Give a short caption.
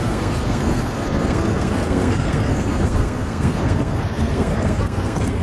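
Hurricane-force wind and driving rain: a loud, steady rush of noise with wind buffeting the microphone.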